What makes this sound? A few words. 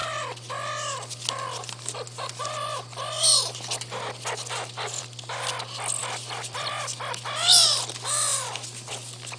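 skunk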